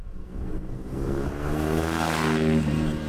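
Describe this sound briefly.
2014 BMW R nineT boxer twin with a full Akrapovic exhaust riding past.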